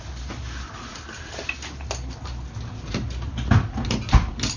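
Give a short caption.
Toy poodles moving about on a hard floor and an obstacle of tissue boxes set on drink cans: scattered light clicks and taps.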